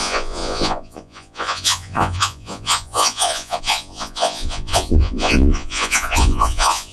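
A person biting and chewing a thick piece of grilled hanwoo (Korean beef) close to the microphones: a rapid run of short mouth clicks and smacks.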